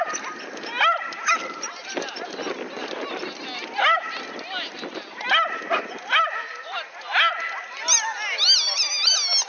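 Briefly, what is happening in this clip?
A black-and-tan terrier barking over and over in short barks, demanding a ball held up out of its reach, with people talking in the background.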